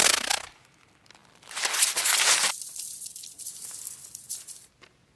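A howler, an enchanted red letter, gives a short loud burst of sound, then about one and a half seconds in rips itself to shreds with a second loud tearing sound lasting about a second, followed by a faint high rustle as the paper scraps flutter down.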